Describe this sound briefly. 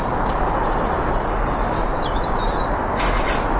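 Small birds chirping and trilling in short high calls, over a steady rushing hiss.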